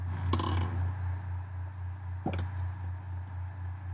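Steady low electrical hum with a few short clicks: one at the start, a noisier one about half a second in, and another about two and a half seconds in, fitting mouse clicks at a computer desk.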